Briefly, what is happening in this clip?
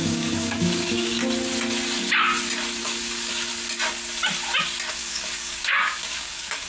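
Tomatoes, garlic and onion sizzling in oil in a steel wok over a gas flame, stirred with a metal spatula that scrapes sharply against the pan several times.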